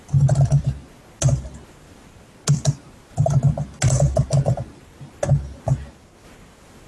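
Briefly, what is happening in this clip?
Typing on a computer keyboard.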